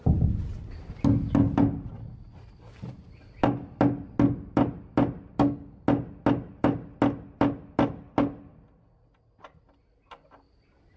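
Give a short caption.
Hammer driving nails into wooden boards.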